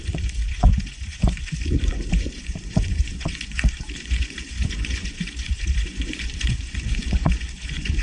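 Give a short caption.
Muffled underwater water noise: a low rumble with many short soft knocks and thuds.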